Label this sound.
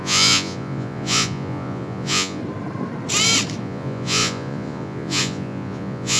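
servo motor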